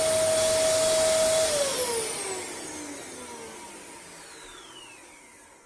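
Dyson DC24 upright vacuum cleaner running on a test run after reassembly, then switched off about one and a half seconds in: its motor whine falls steadily in pitch and fades as the motor spins down.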